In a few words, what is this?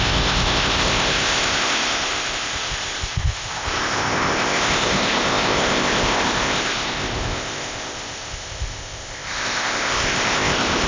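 sea waves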